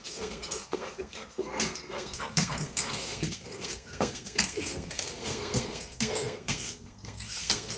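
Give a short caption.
A dog sniffing and snuffling in quick, irregular bursts as it searches for a hidden object by scent.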